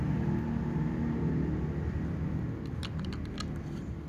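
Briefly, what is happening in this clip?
Steady low rumble of distant traffic, with scattered bursts of small clicks and taps as cats eat out of a thin plastic container.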